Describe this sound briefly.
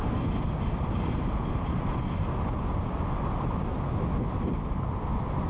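Minivan driving along a paved road.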